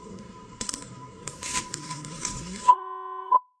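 Plastic bubble wrap and a cardboard box crinkling and rustling as they are handled, with a few sharp clicks. About three seconds in, a loud, steady, high beep cuts in for under a second, an edit bleep laid over the sound, and stops abruptly into dead silence.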